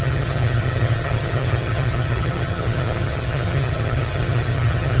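Steady low rumble with a faint even hiss: kitchen background noise while a pot cooks on a gas stove.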